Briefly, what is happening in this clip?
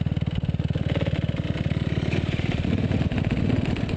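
Dirt bike engine idling.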